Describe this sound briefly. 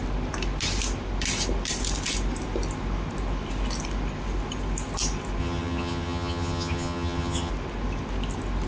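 Fingers picking through curried pomfret on a stainless steel plate: scattered soft wet squishes and small sharp clicks of fingertips and fish bones against the metal.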